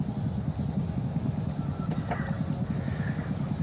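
Wind buffeting the microphone outdoors: a steady, loud, low rumble with a couple of faint clicks about two seconds in.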